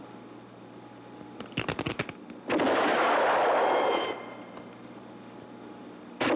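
A quick run of metallic clicks from a brass-framed lever-action rifle being handled, then two loud gunshots about three and a half seconds apart, each with a long ringing tail of over a second.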